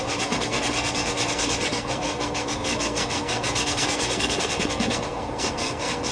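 Small piece of sandpaper rubbed quickly back and forth by hand on the inside of a black walnut bowl, about five strokes a second with a short pause about five seconds in, to work out a small knife cut in the wood.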